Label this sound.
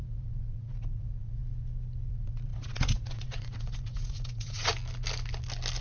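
card pack wrapper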